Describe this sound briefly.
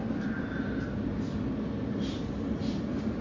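Oslo Metro train heard from inside the carriage as it pulls out of a station.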